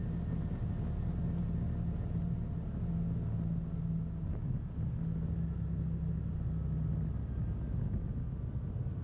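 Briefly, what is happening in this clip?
Side-by-side UTV engine running steadily as it drives along a gravel trail, a constant hum over a low rumble.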